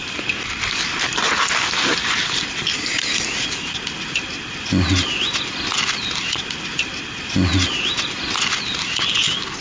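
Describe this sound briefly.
Hands handling a wet, muddy WWII Wehrmacht leather belt with a steel buckle just pulled from the soil: scattered sharp clicks and scrapes of leather, metal and dirt.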